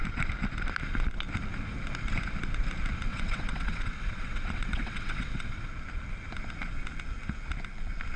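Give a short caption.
Mountain bike ridden fast along a dirt woodland trail: the tyres rumble on the dirt, the bike rattles over bumps with many sharp knocks, and wind hits the microphone.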